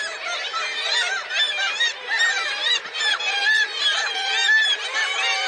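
A black-legged kittiwake colony calling: many overlapping short, rising-and-falling calls, with a few louder ones in the second half.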